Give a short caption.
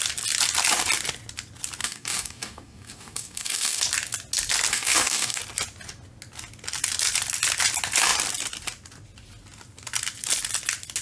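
Foil trading-card packs being crinkled and torn open by hand, with cards sliding against each other as they are handled.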